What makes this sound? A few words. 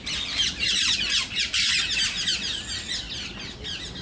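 parakeet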